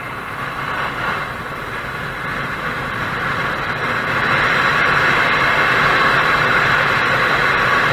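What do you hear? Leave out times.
Motorcycle on the move.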